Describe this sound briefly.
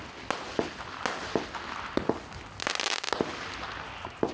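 Magnum Series Moon Cake, a Category 2 consumer firework cake, firing a stream of small shells: sharp cracks and pops at irregular spacing.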